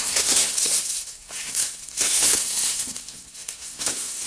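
Plastic shrink-wrap film crinkling and crackling in irregular bursts as it is peeled off a wooden box by hand.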